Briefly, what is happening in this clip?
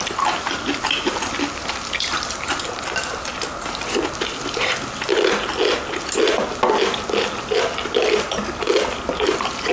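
Close-up eating sounds of ramen: noodles slurped and hot broth sipped from a bowl, with a steady run of chewing between.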